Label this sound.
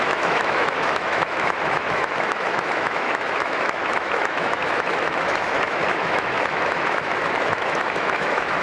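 applause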